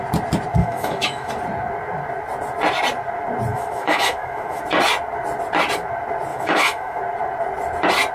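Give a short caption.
Chef's knife slicing through a log of soft dough and knocking on a wooden tabletop: about nine sharp, irregularly spaced knocks.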